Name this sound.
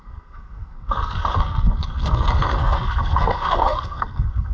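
fish splashing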